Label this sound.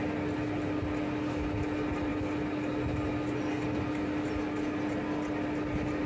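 dough mixer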